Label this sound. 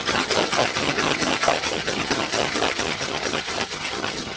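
liquid sloshing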